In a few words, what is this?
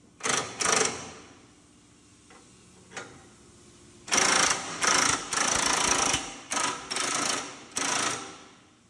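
impact driver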